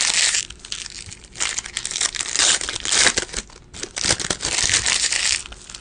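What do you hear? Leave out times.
Foil wrappers of Panini Prizm basketball card packs being torn open and crinkled by hand, in several crackling bouts with short pauses between them.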